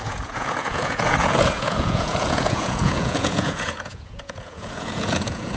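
Skateboard wheels rolling over hard-packed dirt and grit, a continuous gritty noise with small clicks, which drops away briefly about three and a half seconds in.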